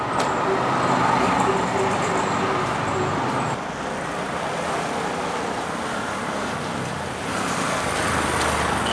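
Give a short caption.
Street traffic noise, with a motorcycle riding up and drawing near.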